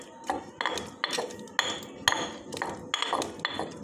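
Pestle pounding in a stone mortar, about two strikes a second, each with a short clink, mashing grilled eggplant together with fish sauce and herbs.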